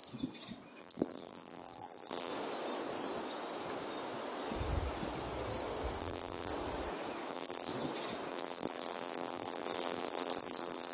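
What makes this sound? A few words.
bird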